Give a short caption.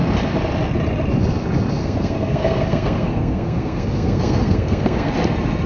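Ride noise on the Kensho SuperChair, wind buffeting the microphone over the running of the lift.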